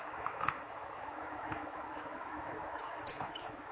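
Precision screwdriver working a tiny screw on a smartphone's mainboard: a few faint ticks, then about three seconds in, a quick cluster of short high squeaks and clicks as the screwdriver tip turns in the screw head.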